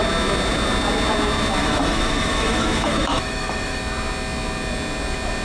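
Restaurant room tone: a steady electrical hum with faint voices. A single sharp click comes a little past the middle.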